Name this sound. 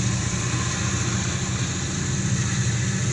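freight train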